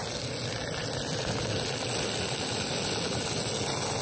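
Rainbow trout fillets frying in hot fat in a small pan, giving a steady high sizzle.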